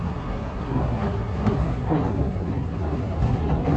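Heavy vehicles' diesel engines rumbling loudly, with a few sharp knocks about two seconds in and again near the end.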